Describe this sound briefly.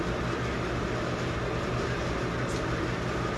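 Steady low mechanical hum over an even hiss, unchanging throughout: room background noise of a running appliance.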